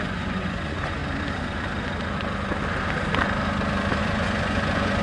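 An engine running steadily at idle, a low even hum.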